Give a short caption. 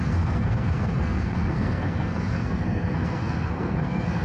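Florida East Coast Railway intermodal freight cars (container well cars and flatcars) rolling past: a steady rumble of steel wheels on the rails.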